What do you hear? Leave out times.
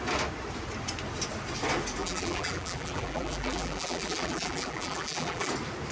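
A pet parrot's faint, scattered scratches and clicks as it moves about.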